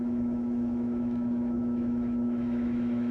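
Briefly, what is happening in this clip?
Electric potter's wheel motor running, a steady electrical hum while the wheel spins.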